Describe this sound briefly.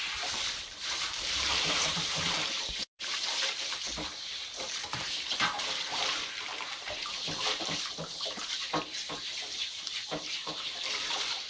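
Water from a hand-held shower head running steadily onto a wet Yorkshire terrier puppy and splashing into a bathtub.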